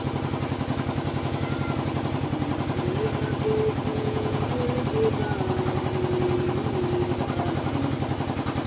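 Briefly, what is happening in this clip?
Motorcycle engine idling steadily with a rapid, even firing beat.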